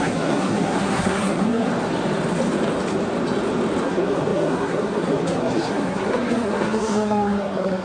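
Electric tram running, heard from inside the car: a steady rumble of wheels on rails with a motor hum. Near the end a whine falls in pitch as the tram slows.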